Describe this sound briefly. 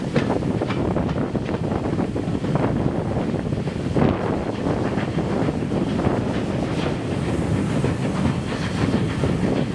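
Bulleid West Country class light pacific 34092 City of Wells, an unrebuilt three-cylinder steam locomotive, working hard up a steep gradient. Its exhaust beats mix with the carriage wheels clattering over the rails and wind on the microphone.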